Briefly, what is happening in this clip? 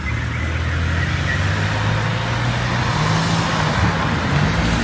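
A motor vehicle's engine running close by.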